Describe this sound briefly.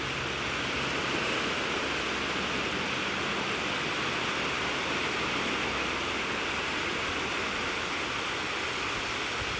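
Shallow sea water washing and rippling over sand at the water's edge, a steady rushing hiss.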